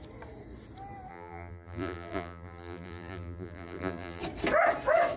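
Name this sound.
animal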